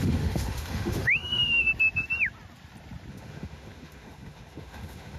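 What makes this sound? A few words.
whistle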